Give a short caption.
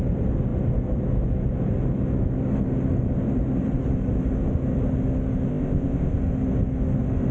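Stock Yamaha Mio scooter's single-cylinder four-stroke engine running at a steady cruise, heard from the rider's seat over a constant rush of road and wind noise.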